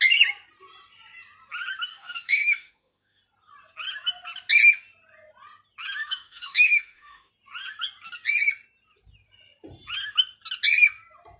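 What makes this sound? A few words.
parakeet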